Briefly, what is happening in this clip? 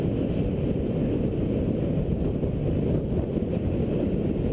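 Wind buffeting a bike-mounted GoPro microphone while coasting fast downhill on a Brompton folding bike: a loud, steady, low rumble with a few faint ticks from the road.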